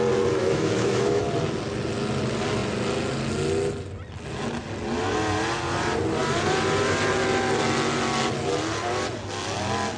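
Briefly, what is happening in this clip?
Several demolition derby cars' engines revving hard together, their pitch repeatedly climbing and dropping as the cars push and ram one another.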